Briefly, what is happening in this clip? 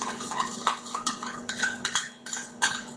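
Metal spoon scraping beaten curd out of a bowl into a steel pan, with repeated irregular clinks and taps against the bowl and pan rim.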